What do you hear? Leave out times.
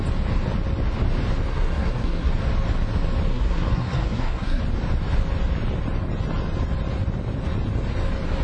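Wind buffeting the microphone: a loud, steady low rumble, with a faint steady hum underneath.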